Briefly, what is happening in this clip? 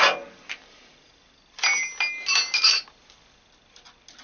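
Steel chuck, arbor and drill spindle being handled and fitted together.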